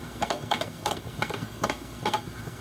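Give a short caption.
A spoon knocking and scraping vegetables out of a plastic bowl into a wok.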